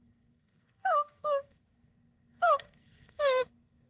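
A performer's voice making four short high cries in two pairs, each sliding down in pitch, as part of a freely improvised vocal piece.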